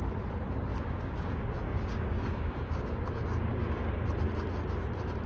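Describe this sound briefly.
Steady low outdoor rumble, with faint scratching of a fine-tip pen on sketchbook paper as short strokes are drawn.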